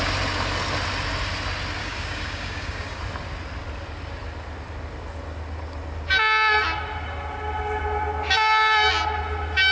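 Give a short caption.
Horn of the approaching diesel locomotive 65-0950-9 sounding.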